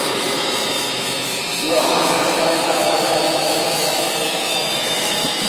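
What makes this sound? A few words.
hum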